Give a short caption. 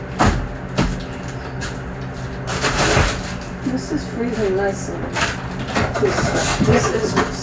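Kitchen handling sounds: scattered knocks, clatters and rustles of dishes, containers and food being moved on a counter.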